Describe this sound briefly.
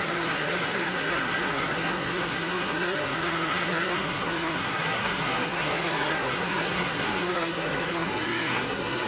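Chinese-made ship's engine running steadily at a constant speed, heard close up in the engine room.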